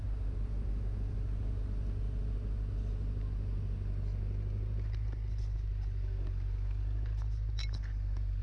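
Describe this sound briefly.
Motorcycle engine running steadily at low speed, a constant low drone heard close up from the bike.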